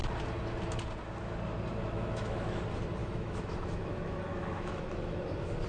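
Volvo B9TL double-decker bus heard from the passenger cabin while under way: a steady diesel engine drone with road noise and a few light rattles. The engine note drops slightly in the second half.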